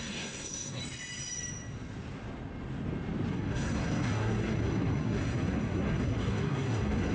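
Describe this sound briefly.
Double-stack intermodal freight cars rolling past at a grade crossing, steel wheels clacking over the rail joints and crossing.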